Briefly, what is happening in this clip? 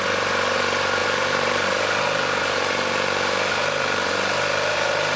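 Small crawler dozer's engine running steadily as it works a boom.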